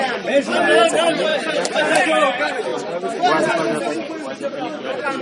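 Sideline chatter: several people talking at once, voices overlapping, too mixed for the words to come through. There is a sharp knock near the start and another near the end.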